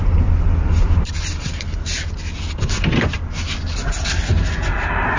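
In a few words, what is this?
van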